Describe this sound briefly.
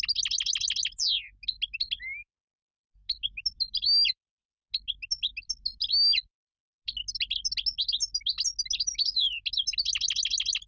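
European goldfinch singing.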